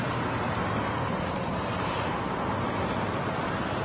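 Steady road noise of a car driving along a city street: an even rumble of tyres and engine with no sharp events.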